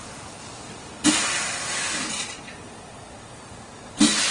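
Compressed air blown in short blasts into an automatic transmission's first-clutch apply passage during an air check: two hissing blasts about three seconds apart, each about a second long and starting sharply with a brief low knock. The knock is the thud of the clutch piston applying, a good sign for the clutch circuit.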